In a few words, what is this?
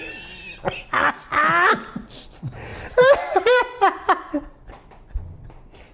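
laughter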